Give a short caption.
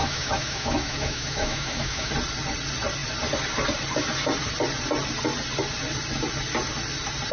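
Pan and utensil knocks in a kitchen.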